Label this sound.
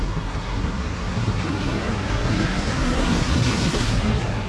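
car road noise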